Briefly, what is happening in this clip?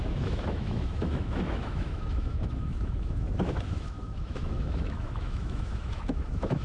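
Wind buffeting the camera's microphone with water rushing past a windfoil board, loud and steady.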